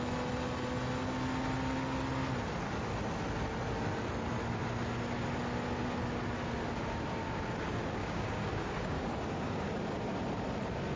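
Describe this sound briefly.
Motorcycle ridden at road speed: steady wind rush on the action camera's microphone.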